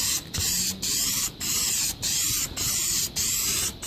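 Aerosol can of Dupli-Color black spray paint hissing in a run of short sprays of about half a second each with brief pauses between, as light side-to-side passes of a first coat are laid on. A single sharp click comes about half a second in.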